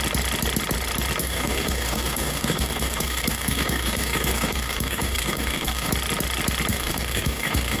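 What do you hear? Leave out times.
ET6 model hit-and-miss engine running on its first start: a fast, even mechanical clatter with regular sharp beats from its firing and valve gear.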